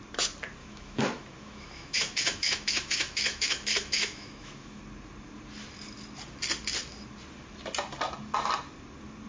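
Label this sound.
coffee grinder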